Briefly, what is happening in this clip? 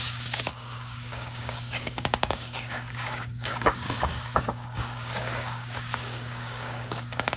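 Paper pages of a book being handled, rubbed and scraped: continuous crisp rustling broken by many sharp crackles and taps.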